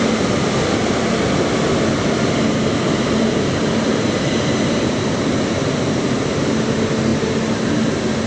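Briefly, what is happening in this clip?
Manila LRT Line 1 light-rail train pulling out of the platform and running past.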